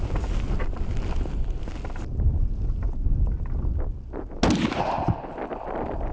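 A single shot from an Orsis 120 bolt-action rifle about four and a half seconds in, its report echoing for a second or so, over steady wind buffeting the microphone.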